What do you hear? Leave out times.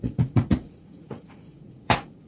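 Kitchen utensils and dishes being handled during food preparation.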